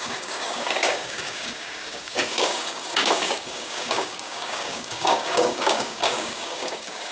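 Paper towel in a rubber-gloved hand wiping the inside walls of a microwave: a series of short rubbing strokes, the loudest few in the middle.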